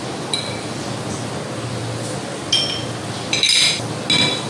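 A metal fork clinks and scrapes against a ceramic plate and the rim of a glass jar as sliced ginger pickle is pushed into the jar. There are several sharp, ringing clinks, mostly in the second half, and the loudest comes about three and a half seconds in.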